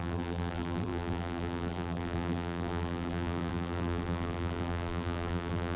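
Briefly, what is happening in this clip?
Waterfall and the stream below it: a steady, unbroken rush of falling and running water.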